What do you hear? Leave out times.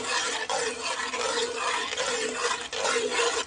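A spoon stirring pasta, minced chicken and sauce in a large aluminium pot, with repeated scraping and knocking against the pot. A steady hum runs underneath.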